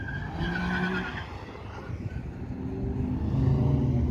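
A brief tire squeal about a second in, then a Dodge Challenger's engine running at low revs as it drives past, getting louder toward the end.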